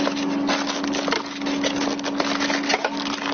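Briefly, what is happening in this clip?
Frozen-food packaging and plastic freezer drawers being handled: dense crinkling, rustling and clicking of plastic bags and wrappers, with a steady low hum underneath. The texture shifts abruptly a few times.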